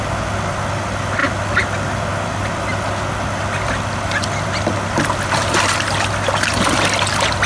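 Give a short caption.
Ducks bathing in a shallow plastic tub of water: scattered small splashes and drips.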